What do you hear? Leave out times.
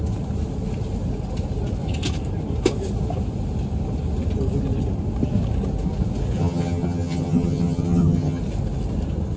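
Steady low rumble and hum inside the passenger cabin of an E5 series Shinkansen, with a few sharp clicks and knocks. The train is standing at a station for most of it.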